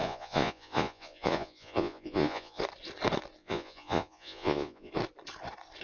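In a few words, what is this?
ice chewing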